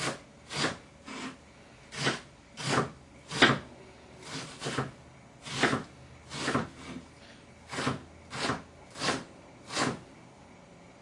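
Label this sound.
knife chopping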